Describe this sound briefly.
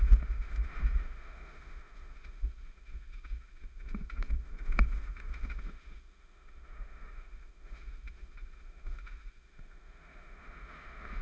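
Wind buffeting and rumble on a helmet-mounted action camera as a Scott Gambler downhill mountain bike runs at speed over rock and gravel, with tyre noise and several sharp knocks and rattles from the bike over the rough sections.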